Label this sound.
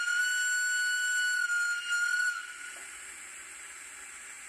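model train horn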